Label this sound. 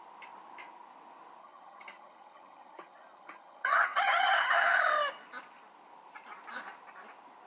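rooster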